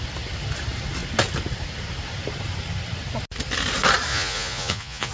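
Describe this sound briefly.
Banana stalks being cut with a knife and broken by hand: a handful of sharp cracks and knocks, irregularly spaced.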